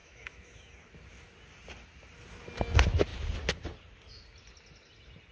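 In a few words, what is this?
wind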